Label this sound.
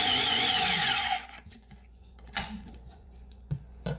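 food processor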